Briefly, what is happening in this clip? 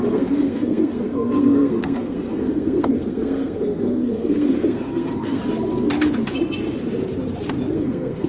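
A flock of domestic fancy pigeons cooing together in a dense, overlapping chorus, with a few higher gliding calls.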